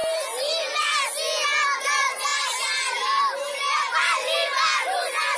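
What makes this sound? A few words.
children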